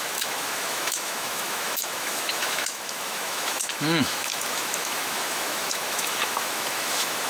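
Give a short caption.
A person chewing and eating steak by hand.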